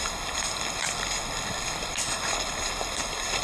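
A brush swept lightly over a stone wall's fresh lime mortar joints, flicking off loose crumbs, against a steady background hiss with a few faint clicks.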